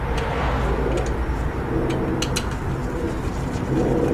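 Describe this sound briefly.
Scattered light clicks and taps from handling a bare cable modem circuit board and its metal heatsink. Beneath them runs a low, steady droning sound that grows gradually louder.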